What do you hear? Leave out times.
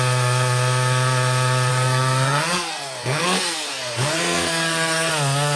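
Ported McCulloch Pro Mac 850 two-stroke chainsaw running at full throttle, cutting through a large log.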